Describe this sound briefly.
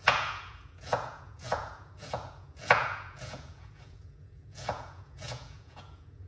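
Kitchen knife chopping an onion on a cutting board.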